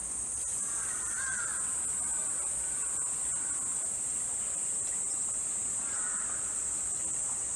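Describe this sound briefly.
Cicadas shrilling in a steady high-pitched chorus.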